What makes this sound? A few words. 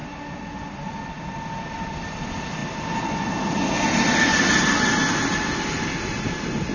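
passenger train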